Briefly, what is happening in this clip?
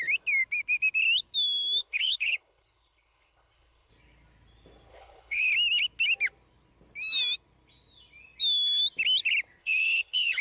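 Oriental magpie-robin singing.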